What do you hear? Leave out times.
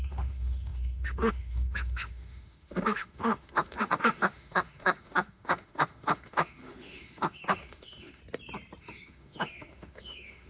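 A flock of domestic ducks quacking in many short, rapid calls while they feed.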